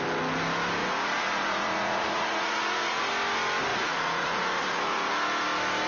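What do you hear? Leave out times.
Stock car race engine heard from inside the cockpit, running hard at high revs.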